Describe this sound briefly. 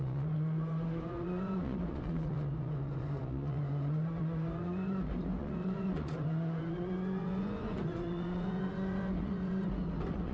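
Ford Fiesta R5 rally car's turbocharged four-cylinder engine at full stage pace, heard from inside the cabin. The revs climb and drop again and again through quick gear changes.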